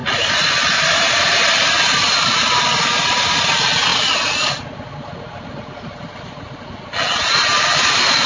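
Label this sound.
chainsaw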